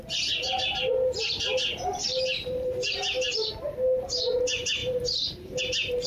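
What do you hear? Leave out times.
Small songbirds chirping.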